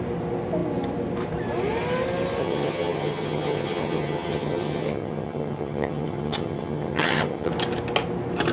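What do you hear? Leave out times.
Cordless drill motor whirring steadily.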